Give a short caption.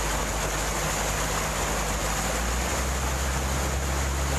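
Mitsubishi PS 100 four-cylinder diesel inboard engine running steadily in a wooden boat's engine compartment.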